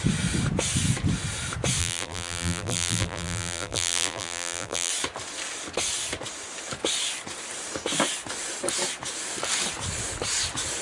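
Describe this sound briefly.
Manual air pump inflating a chamber of a K2 inflatable kayak.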